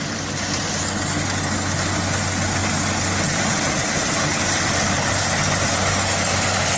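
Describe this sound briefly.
Kubota rice combine harvester running steadily while harvesting: a deep diesel engine hum under the wide, even whir of its cutting and threshing machinery.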